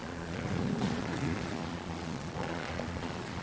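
A congregation sitting down in wooden church pews: shuffling, rustling clothes and a few light knocks of wood. It swells about half a second in, then thins out.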